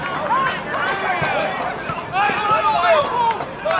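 Several voices shouting at once on and around a football pitch, players and spectators calling out during a goalmouth scramble, swelling to a louder burst about two and a half seconds in. A few dull knocks sound under the shouting.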